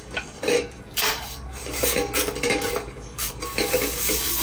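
Clinks and knocks of a stand mixer's metal beater and mixing bowl being handled, some knocks leaving a short ring.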